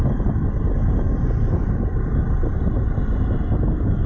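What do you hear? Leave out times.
The 4.8-litre LS V8 of a jet boat with a Berkley jet drive, running steadily under way.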